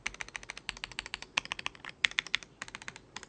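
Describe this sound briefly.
Typing on an Akko ACR Pro Alice Plus mechanical keyboard with Akko Crystal switches, a polycarbonate plate and stock ASA keycaps: fast runs of keystroke clacks.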